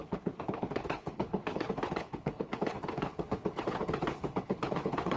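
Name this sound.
train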